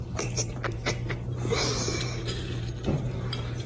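A small dog chewing a treat: faint, scattered crunchy clicks with a soft rustle about two seconds in.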